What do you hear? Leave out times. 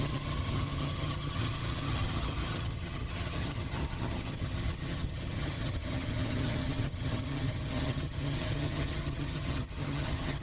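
BMW R1200GS Adventure's flat-twin engine running under way on the road.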